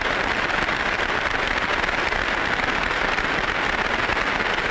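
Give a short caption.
A large audience applauding, a dense, steady clatter of clapping that holds at one level without a break.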